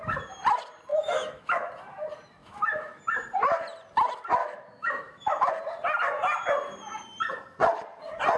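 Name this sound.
dog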